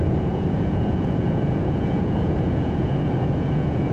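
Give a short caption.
A BART rapid-transit train running at speed, heard from inside the passenger car.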